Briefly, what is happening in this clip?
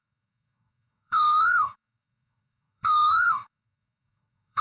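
Asian koel calling.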